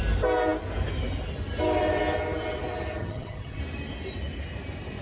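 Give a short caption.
CSX freight train passing at speed. The diesel locomotive's rumble builds as it nears, and its horn sounds a long blast, a short one as the lead unit goes by, and another long one.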